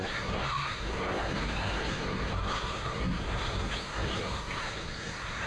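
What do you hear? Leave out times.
1/10-scale electric 2WD RC buggies racing on a dirt track: a steady mix of motor whine and tyre noise, with voices in the background.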